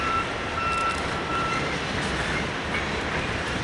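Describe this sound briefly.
Freight train cars rolling past at steady speed: a continuous rumble with scattered wheel clicks over the rail joints.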